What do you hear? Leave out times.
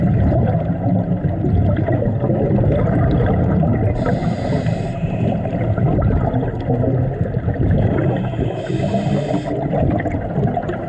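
Underwater sound through a camera housing on a scuba dive.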